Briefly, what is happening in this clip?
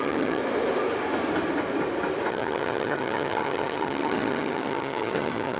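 Long intermodal freight train of pocket wagons carrying semitrailers rolling past at close range, a steady noise of wheels running on the rails.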